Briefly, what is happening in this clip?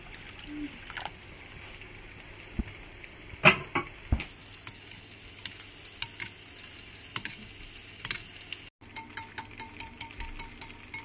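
Water poured from a clay jug into a ceramic bowl.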